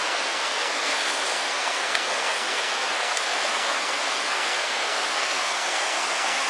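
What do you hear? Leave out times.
Steady rushing of a mountain trout stream, water running over rocks.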